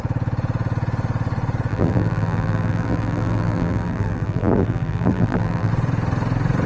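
Hero Karizma XMR 210's single-cylinder engine running at low road speed, with an even firing pulse. A few short knocks come about four and a half seconds in.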